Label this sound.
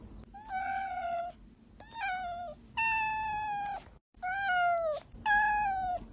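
cat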